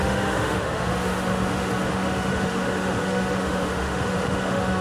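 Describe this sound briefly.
Engine of a farm machine running steadily.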